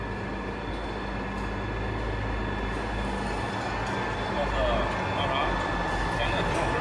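Steady machinery hum and low rumble from running factory equipment, with no sudden sounds.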